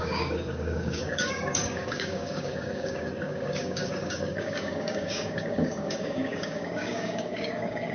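Stainless steel bowl clinking and scraping against the rim of a pressure cooker while hands work mashed food in it: a run of light metal taps and clicks, the sharpest about one and a half seconds in.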